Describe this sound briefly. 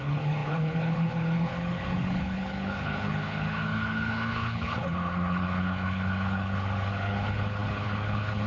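Caterham Seven race car's four-cylinder engine heard from its own open cockpit, revving hard as it accelerates out of a slow corner and up through the gears.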